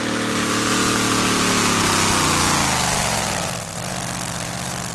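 Supercharged engine of a two-wheel-drive pulling truck running flat out against the weight sled, its pitch falling steadily as it loses revs under the load. Nearly four seconds in it drops to a quieter, lower note as the pull stops short of a full pull.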